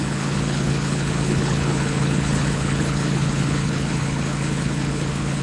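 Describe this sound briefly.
Wood-Mizer portable bandsaw sawmill running under load, its engine driving the band blade through a 30-inch pine log in a steady drone.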